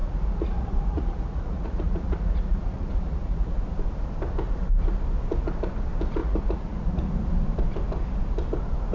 a nature reserve Morasko - woodpecker